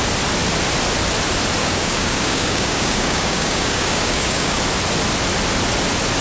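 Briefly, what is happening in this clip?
Loud, steady hiss of static noise filling the whole sound track, even from lowest to highest pitch, with no game sounds coming through it.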